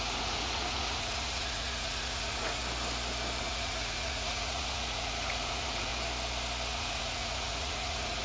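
Piper Pacer PA-22/20-135's 135 hp four-cylinder engine and propeller running in a steady drone, heard inside the cabin, in slow flight on approach to landing.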